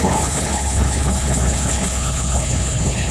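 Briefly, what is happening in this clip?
Freight train passing close by.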